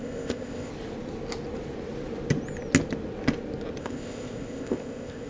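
LEGO bricks being pressed onto a train car: a handful of sharp plastic clicks spread out, the loudest about three seconds in, then a short rustle of the model being handled near the end.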